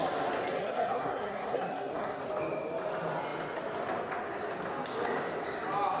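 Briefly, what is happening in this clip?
Table tennis balls clicking irregularly off tables and bats, over a murmur of voices.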